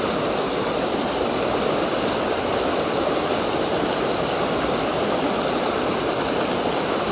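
River water flowing in a steady, even rush.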